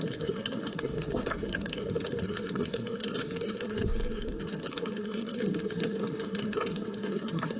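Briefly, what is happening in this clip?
Underwater sound picked up by a submerged camera: a loud low rush of moving water with scattered clicks.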